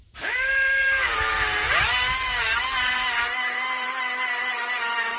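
Small high-speed grinder with a cut-off wheel starting up with a high whine and cutting through bulk chainsaw chain, its pitch sagging as the wheel bites into the steel and then holding steady under load. This is the saw chain being cut to length after its drive links were counted.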